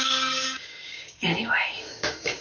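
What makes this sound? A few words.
electric toothbrush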